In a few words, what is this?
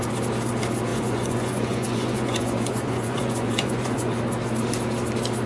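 screwdriver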